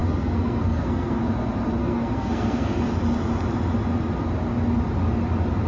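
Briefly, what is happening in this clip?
JR Kyushu 883 series electric train standing at the platform.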